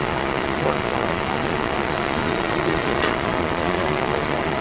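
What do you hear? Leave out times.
A vehicle engine idling steadily, with a constant hum.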